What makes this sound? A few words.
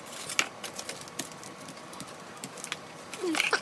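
paper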